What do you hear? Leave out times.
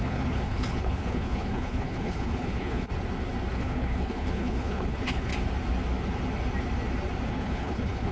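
Steady low rumble of a car heard from inside the cabin as it idles and creeps forward in a drive-thru line, with a few faint clicks.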